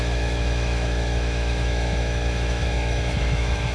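Steady low hum of a running motor, constant in level throughout.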